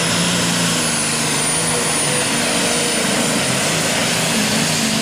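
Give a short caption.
Pulling tractor's diesel engine running flat out under load as it drags the weight sled: a loud, steady drone at a constant pitch with heavy rushing noise over it.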